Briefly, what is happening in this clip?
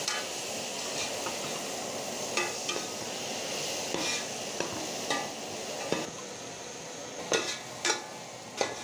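Chopped onions, tomatoes and green chillies sizzling in oil in a metal pot. A metal spoon stirs and scrapes through them, knocking sharply against the pot many times.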